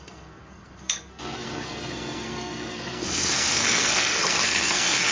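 Cubed potatoes frying in hot oil in an aluminium kadai, a loud steady sizzle that starts about three seconds in after a quieter stretch.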